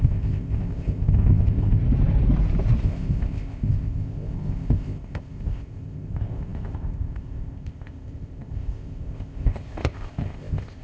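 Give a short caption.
A vehicle being driven, heard as a loud, heavy low rumble with a few sharp knocks.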